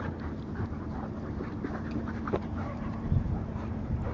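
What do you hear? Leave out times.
A goldendoodle and a Bernese mountain dog puppy play-fighting: panting.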